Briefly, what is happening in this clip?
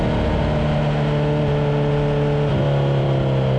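Kawasaki Z900's inline-four engine pulling steadily on the road.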